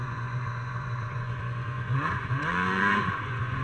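Snowmobile engine running under way, the revs climbing and the sound growing louder about halfway through, then easing back near the end.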